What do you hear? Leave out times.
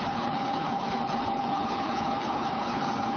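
Small feed pellet production line running: its mill, pellet press and conveyor make a loud, steady machine noise with a constant high whine.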